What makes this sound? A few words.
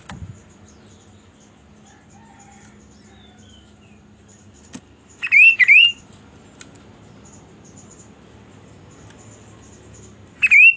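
bird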